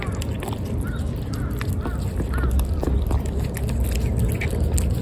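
Birds calling outdoors in short, arching chirps, several a second, over sharp crunching clicks of cats chewing dry cat food and a low background rumble.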